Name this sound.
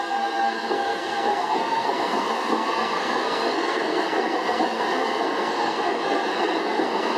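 subway train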